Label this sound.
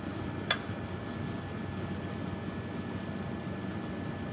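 kitchenware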